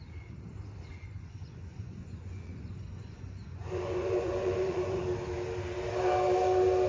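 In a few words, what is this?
steam locomotive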